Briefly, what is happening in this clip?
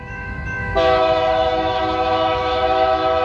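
BNSF EMD SD40-2 diesel locomotive blowing its air horn in the grade-crossing pattern: long, long, short, long. Under the horn is a steady ringing from the crossing signal.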